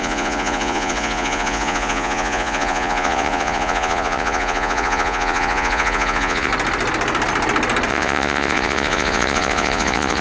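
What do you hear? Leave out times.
Massey Ferguson 1035 DI tractor's three-cylinder diesel engine running with a fast, even clatter.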